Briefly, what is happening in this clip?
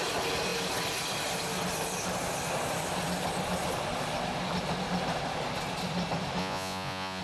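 Express passenger train running past close by behind a Czech class 350 electric locomotive, the coaches' wheels rolling steadily along the track.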